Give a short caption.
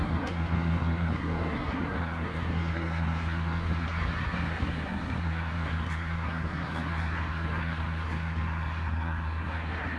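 Steady outdoor rumble of motor traffic.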